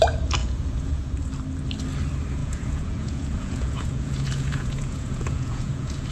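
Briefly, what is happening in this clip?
Silicone spatula stirring sticky, shaggy pizza dough in a ceramic bowl.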